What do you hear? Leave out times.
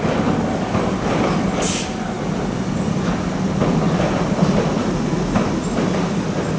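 A Kotoden Shido Line electric train pulls into the station and brakes to a stop. Its wheels knock over the rail joints and points, and a faint high squeal comes from the wheels and brakes on the curve.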